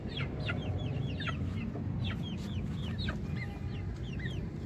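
Chickens calling: a rapid run of many short, high, falling chirps, over a steady low rumble.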